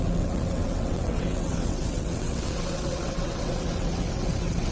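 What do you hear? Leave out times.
Wheeled threshing machine running steadily while threshing cumin: a loud, continuous mechanical drone with a steady hum.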